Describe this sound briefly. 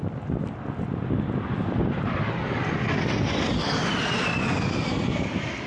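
A large military transport helicopter's turbine engines and rotor running.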